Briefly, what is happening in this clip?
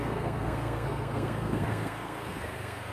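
Small motor scooter engines running.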